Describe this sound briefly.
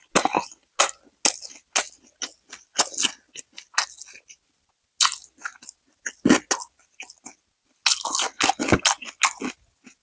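A person chewing crispy Korean fried chicken: scattered sharp crunches.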